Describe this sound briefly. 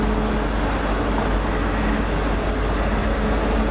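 TGV high-speed train rolling slowly over station points.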